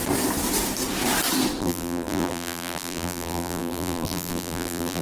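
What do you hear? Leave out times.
Plastic wrap crinkling and a cardboard box's flaps rustling as a new microwave is unpacked, in irregular bursts.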